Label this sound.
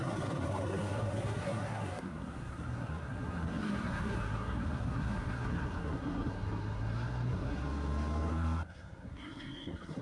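car engine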